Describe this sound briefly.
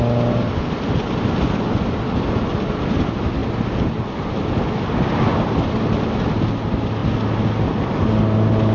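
Mazda MX-5 NC roadster with a BBR GTi Super 185 upgrade, its four-cylinder engine running on the road.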